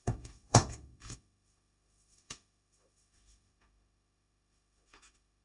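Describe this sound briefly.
Stampin' Blends alcohol marker tip scratching on cardstock in short colouring strokes, with the clicks and knocks of markers being handled and put down on the desk.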